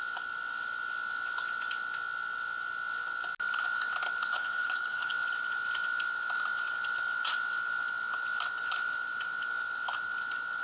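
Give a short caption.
Raccoon eating from a dish.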